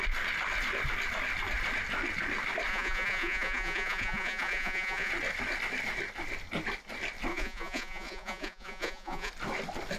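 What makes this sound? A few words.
liquid sloshing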